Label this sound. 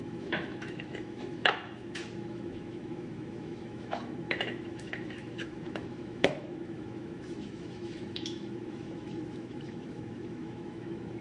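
face washing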